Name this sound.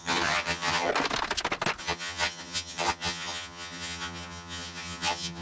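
hand tools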